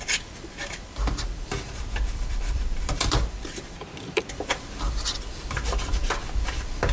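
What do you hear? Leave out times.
Paper being handled, rubbed and pressed down as a flap of a paper bag is glued inside. There is a soft scraping of paper, with scattered light clicks and taps.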